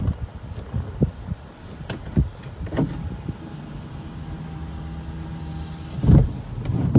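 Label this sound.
power window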